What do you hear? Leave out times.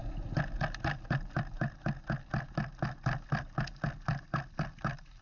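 Underwater sound on a diver's action camera: a steady wash of water with scattered sharp clicks and crackles.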